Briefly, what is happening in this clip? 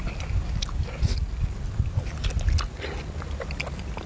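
Close-up sounds of a person eating soft stewed pork: wet chewing and smacking with many small clicks, over a steady low rumble.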